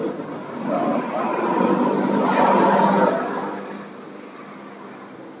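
A road vehicle passing by, its sound swelling to a peak about two and a half seconds in and then fading away.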